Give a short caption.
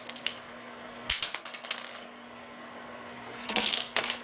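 Lego brick-shooter pistol firing again and again.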